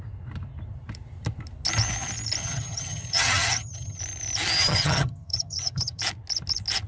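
DeWalt power driver on a long extension whining as it runs a screw into the fan control module for a few seconds. It then gives a quick string of short trigger blips, feathered to snug the screw into fast plastic threads without stripping them.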